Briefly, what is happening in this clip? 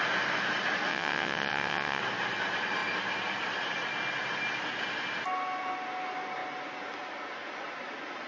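Virgin Trains Class 221 Super Voyager diesel multiple unit passing close by.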